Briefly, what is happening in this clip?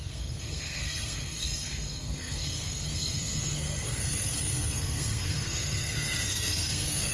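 Freight train rolling by, with a steady low rumble and high-pitched wheel squeal.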